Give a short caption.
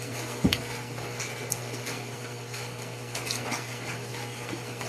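Close-up eating sounds of a person eating by hand: chewing and lip smacking.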